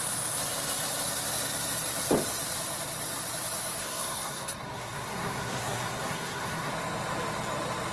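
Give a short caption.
Band sawmill running with a steady mechanical hum while its blade cuts a mahogany log, with a high hiss over the hum.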